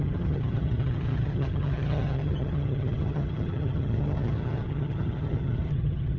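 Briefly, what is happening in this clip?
Small four-stroke outboard motor running steadily, mixed with wind rush and water splashing against the hull.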